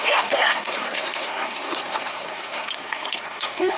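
Horse's hooves on a sand arena as it passes and moves off, an uneven series of clicks, with a person's voice in the first second.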